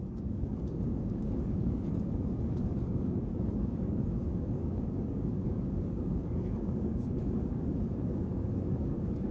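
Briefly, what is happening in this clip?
Airliner cabin ambience.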